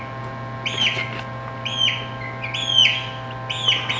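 Newly hatched chicks peeping, a short high call about once a second, each rising sharply then levelling off or falling slightly. A faint steady hum runs underneath.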